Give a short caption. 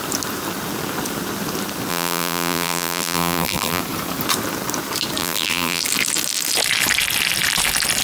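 Open campfire of split wood burning, a steady hiss with scattered sharp crackles and pops.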